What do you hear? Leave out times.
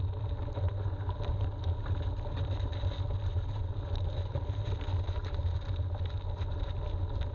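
Mountain bike riding along a rough, muddy track, picked up by a camera on the bike or rider: a steady deep rumble of tyres and wind on the microphone, with scattered clicks and rattles from the bike.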